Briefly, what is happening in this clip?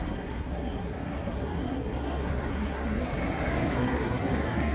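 Road traffic noise.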